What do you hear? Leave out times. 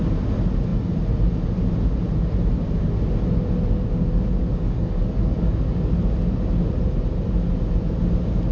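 Heavy wind and road roar inside the cabin of a tuned Audi RS3 8V at over 300 km/h, with the turbocharged 2.5-litre five-cylinder engine running at high revs under load beneath it. The roar is loud and steady throughout.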